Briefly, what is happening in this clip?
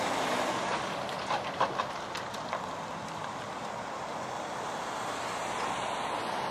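Road traffic with lorries passing.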